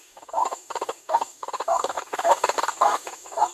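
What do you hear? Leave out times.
White-breasted waterhen calls.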